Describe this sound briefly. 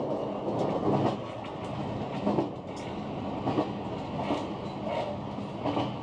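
JR West 125 series single-car electric train running, heard from inside the car.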